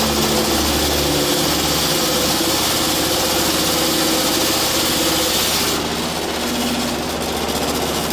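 Old motor-driven maize grinding mill running steadily: a low engine hum under the grinder's high rushing noise. The high rushing part falls away a little after five seconds in, leaving the lower running sound.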